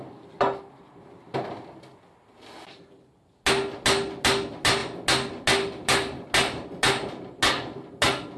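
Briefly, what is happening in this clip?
Hammer blows on a long steel bolt and socket, knocking the front hub out of the wheel bearing in a 2002 Mitsubishi Lancer steering knuckle held in a vise. Each blow rings with a metallic tone. There are about two dozen blows in two runs with a short pause between them.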